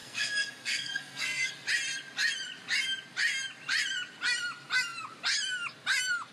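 Very young puppy crying, a run of short high-pitched yelps about two a second, each one dropping in pitch, fading out near the end.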